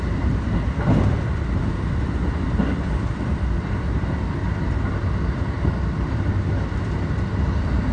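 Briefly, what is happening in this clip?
Electric commuter train on the JR Kobe Line running at speed, heard from inside the carriage: a steady rumble of wheels on rails with a faint high whine.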